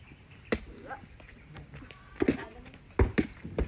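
Basketball dribbled on hard-packed dirt: about five separate bounce thumps at uneven intervals, the loudest a little after three seconds in.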